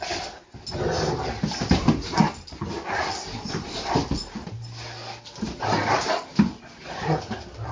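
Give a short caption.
Two Great Danes play-fighting, with play growls and grunts coming in irregular bursts, and knocks of paws and bodies against the sofa.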